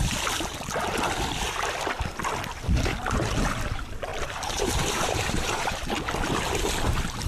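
Wind rumbling on the microphone, with scattered clicks and crunches of gravel shifting underfoot and under hand.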